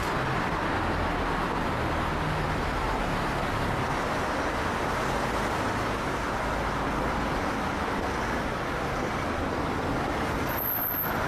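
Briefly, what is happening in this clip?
City street traffic: a steady hum of cars driving past.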